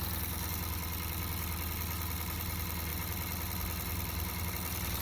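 Cyldon 13/2 model steam engine running very fast: a steady, rapid, even beat with no change in speed.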